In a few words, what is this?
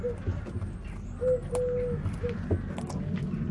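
dove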